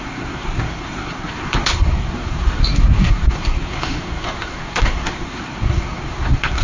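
Small screwdriver working screws on a laptop's motherboard and case: scattered light clicks and taps, with dull knocks from the laptop being handled on the table.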